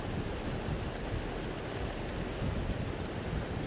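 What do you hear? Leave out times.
River water rushing and splashing over rocks and a small drop close by, a steady loud rush that does not change.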